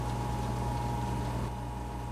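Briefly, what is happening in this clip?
Steady hiss of rain and hail falling, with a constant hum underneath.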